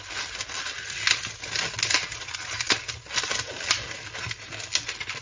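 260 latex modelling balloons being twisted and pressed against each other into a bear-ear twist: the rubber rubs and creaks in short, irregular clicks.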